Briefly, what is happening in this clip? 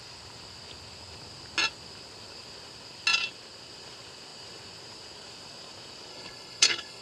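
Crickets trilling steadily at night, one continuous high note. A few sharp knocks and clicks stand out over it.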